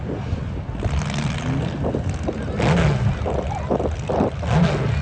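Demolition derby compact cars' engines running, their pitch rising and falling with revs several times.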